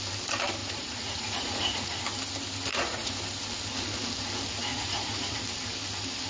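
Crispy fried corn kernels tipped into a hot pan of sautéed vegetables and sauces, sizzling steadily, with a few sharp clicks against the pan, the loudest a little past two and a half seconds in.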